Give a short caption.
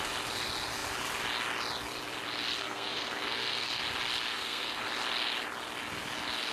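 Massey Ferguson 750 combine harvester working in wheat at full throttle: a steady, loud engine drone mixed with the rush of the threshing machinery.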